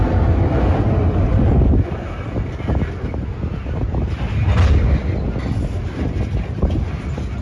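Freight cars (covered hoppers and gondolas) rolling slowly past, wheels knocking over the rail joints, with strong wind buffeting the microphone in gusts at the start and again about four and a half seconds in.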